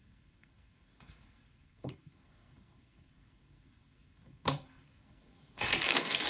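A few faint small clicks, then, near the end, a plastic bag of glass teardrop crystals rustling and crinkling loudly as it is handled.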